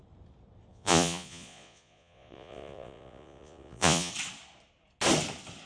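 AR-15-style rifle in .223 firing single shots: three sharp cracks, the first about half a second in and the other two about a second apart near the middle, each trailing off in a short echo.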